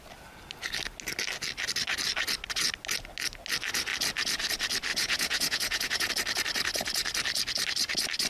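A knife's sharp edge scraping a magnesium fire-starter block in quick repeated strokes, shaving off magnesium for tinder. The scraping starts about half a second in and keeps on, with a brief pause partway.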